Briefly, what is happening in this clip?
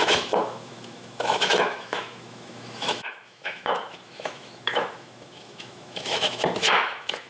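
Chef's knife slicing through raw butternut squash and knocking on a wooden cutting board, one cut at a time at an irregular pace. Some cuts draw out longer as the blade pushes through the dense flesh before it meets the board.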